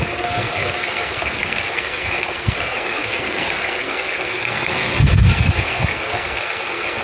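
Steady faint hiss of background noise, with a short dull low thump about four and a half seconds in.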